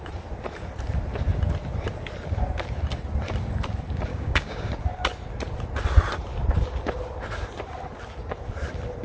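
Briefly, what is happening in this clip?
A runner's footsteps on a park path, a steady series of light footfalls, over a low rumble.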